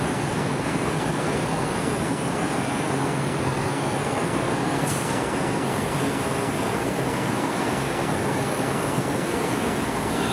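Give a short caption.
Kinkisharyo light rail train at the platform with a steady hum.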